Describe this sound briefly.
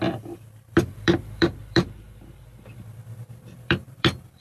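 A small hammer tapping a wooden block held over a cigar box guitar's fingerboard, driving fret wire into its slot.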